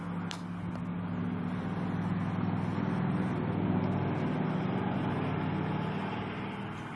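A motor vehicle's engine drones steadily close by, growing louder to about three and a half seconds in and then fading away as it passes.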